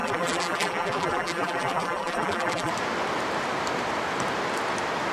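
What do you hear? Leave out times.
Steady hiss of rain, with faint scratchy clicks of a hand scraper dislodging packed metal chips and grease from the grooves of a cast-iron lathe saddle.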